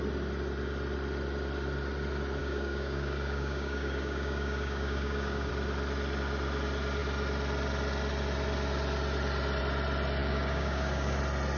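A compact John Deere tractor's engine running at a steady speed as the tractor drives slowly past, getting a little louder toward the end as it comes closer.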